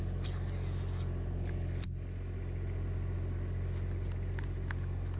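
Steady low hum of a boat motor running, with one sharp click about one and a half seconds in and a few faint ticks later.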